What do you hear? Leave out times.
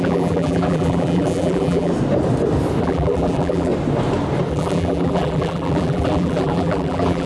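Cabin running noise of a Class 455 electric multiple unit at speed: a steady rumble of wheels on the track, with light clicks as they pass over rail joints.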